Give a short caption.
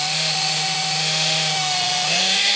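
Stihl MS 500i fuel-injected two-stroke chainsaw at full throttle, cutting into the trunk of a large pine, its pitch wavering under load.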